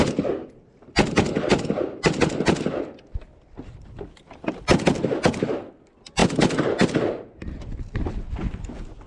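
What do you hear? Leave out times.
AK-pattern rifle firing rapid shots in several quick strings.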